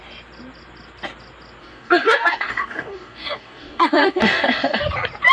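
Children laughing and squealing in short bursts, starting about two seconds in, with a high rising squeal near the end.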